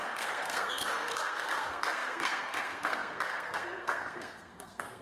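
Table tennis ball bouncing and clicking many times on the table and floor between points, over a steady band of hall noise that fades near the end.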